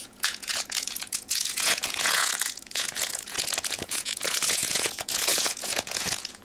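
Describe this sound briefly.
Foil wrapper of a Pokémon trading-card booster pack crinkling and tearing as it is pulled open by hand.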